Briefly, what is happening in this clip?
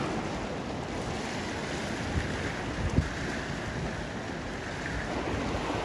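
Small waves washing and lapping onto a sandy shore in a steady hiss.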